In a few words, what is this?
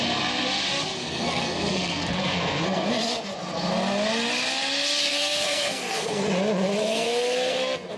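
drift car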